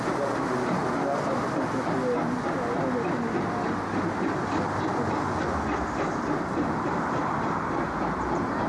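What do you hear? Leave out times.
Steam trains moving slowly through the station: wheels clicking over rail joints and pointwork.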